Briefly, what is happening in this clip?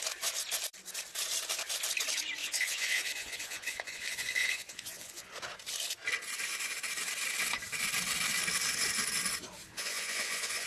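Hand scraper scraping peeling paint off the pedestal fan's sheet-metal motor housing in repeated rasping strokes.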